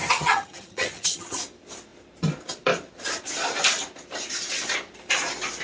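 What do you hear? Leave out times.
Cardboard box flaps being opened and paper packing being pulled out and handled: quiet, irregular rustling, scraping and light clicks.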